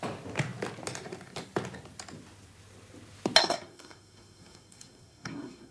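Irregular knocks and clicks, as of footsteps and handling of a heavy cell door, with one much louder sharp clank a little past halfway through.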